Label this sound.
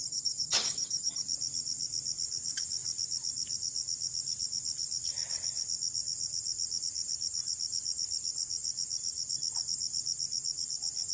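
insects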